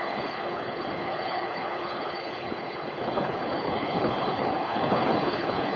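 Boeing 747's four jet engines running steadily as the jumbo jet rolls along the runway: a continuous jet rush with a thin high whine, growing a little louder about halfway through.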